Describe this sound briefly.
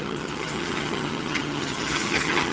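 Doosan crawler excavator's diesel engine running steadily as it loads sand and stones into a tipper truck, with a few sharp clanks as loads and the bucket strike the truck's steel bed.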